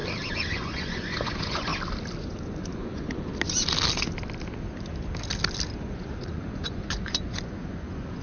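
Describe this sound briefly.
Fishing reel being cranked as a small bass is reeled in.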